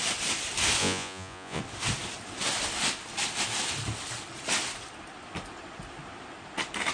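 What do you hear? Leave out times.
A cardboard box being handled and opened.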